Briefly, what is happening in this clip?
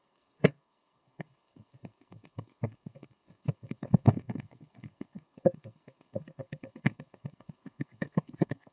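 Irregular clicks and knocks of handheld cupping cups with valve tops being placed, moved and lifted on a person's back.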